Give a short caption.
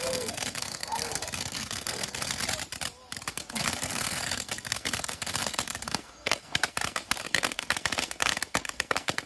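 A ground fireworks fountain burning.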